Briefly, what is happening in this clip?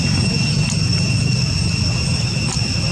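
Steady outdoor ambience: a continuous high-pitched insect drone over a low rumble.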